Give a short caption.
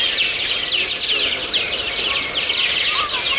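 A dense chorus of many small birds chirping, short high chirps overlapping one another without a break.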